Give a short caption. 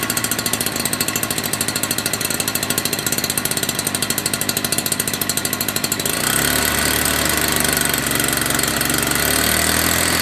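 STIHL backpack mist blower's two-stroke engine running while the throttle is moved up and down.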